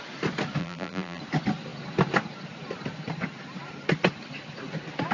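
Open carriages of a miniature steam railway running along the track: a steady low rumble with irregular clicks and knocks as the wheels roll over the rails and the carriages rattle.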